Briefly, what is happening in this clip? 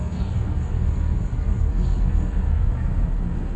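Steady low outdoor rumble with faint insect chirping.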